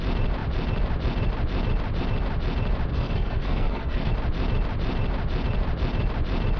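M2 Browning .50 calibre heavy machine gun firing a sustained burst: sharp reports about three a second over a constant loud roar.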